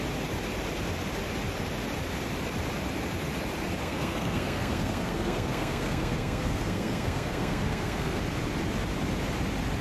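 Fast, silt-laden mountain stream rushing in white water over rocks: a steady, loud wash of water noise that does not change.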